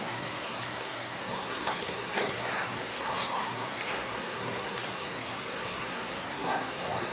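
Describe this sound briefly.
Plastic fish-shipping bags rustling as they are handled and cut open. Underneath is a steady hum and a hiss like running water.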